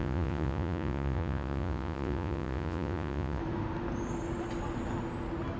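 City street traffic: a steady low hum of vehicle engines and passing cars, with a faint high-pitched squeal about three and a half seconds in.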